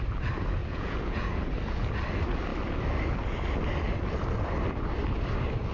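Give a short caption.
Mountain bike descending a dirt and gravel track at speed: steady wind rush on the camera microphone over the continuous rattle and crunch of tyres and frame on the rough ground.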